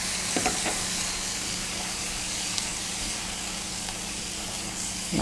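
Food sizzling steadily in a hot pan, a constant hiss, with a few faint clicks about half a second in.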